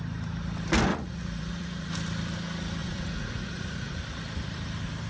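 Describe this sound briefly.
Mitsubishi Minicab kei truck's small three-cylinder engine idling steadily.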